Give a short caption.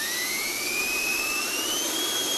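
Two electric ducted-fan engines of a large RC Boeing 777-9X model spool up with a rising whine and a rushing of air, hold steady at part throttle.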